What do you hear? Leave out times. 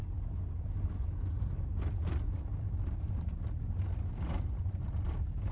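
Low, steady rumble of a car driving slowly over cobblestones, heard from inside the cabin.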